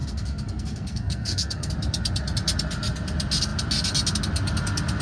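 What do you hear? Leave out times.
BNSF diesel freight locomotives passing on the main line.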